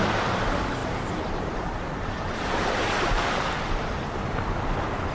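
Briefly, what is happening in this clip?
Small waves washing onto a sandy beach.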